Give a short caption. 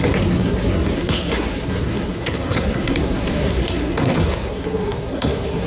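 Sharp clicks and knocks from a hard-shell suitcase being handled and its handle pulled up.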